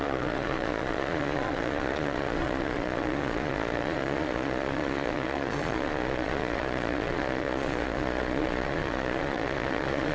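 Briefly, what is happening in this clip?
V/Line N-class diesel-electric locomotive running as it moves slowly in, a loud steady drone with a constant hum from its engine and AC generators.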